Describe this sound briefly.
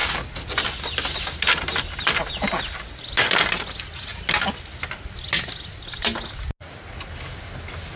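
A long knife chopping bamboo.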